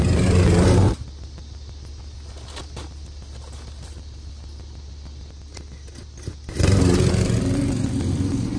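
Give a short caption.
Gasoline walk-behind lawn mower running while cutting grass, its small engine rising and falling in loudness as the mower is pushed toward and away.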